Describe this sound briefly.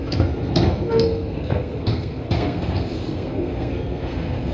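Metro escalator running: a steady, loud mechanical rumble with irregular clicks and clatter.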